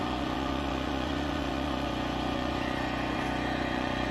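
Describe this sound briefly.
An engine running steadily with a low hum.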